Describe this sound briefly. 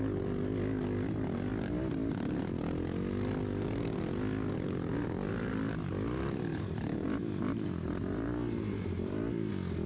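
Off-road trail motorcycle engine running under way, its revs rising and falling over and over as the throttle is worked.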